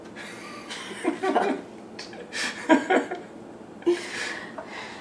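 A man and a woman laughing in a few short bursts, about a second in and again around three seconds, with a fainter one near the end.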